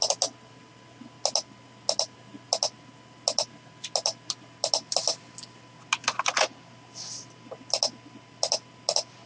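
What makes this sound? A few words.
computer mouse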